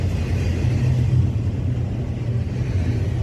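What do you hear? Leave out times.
Double-stack intermodal freight train's well cars rolling past close by: a loud, steady low rumble of steel wheels on rail.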